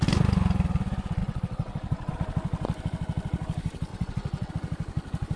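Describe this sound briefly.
Honda Grom's 125cc single-cylinder engine idling steadily, with a few sharp knocks or clicks over it.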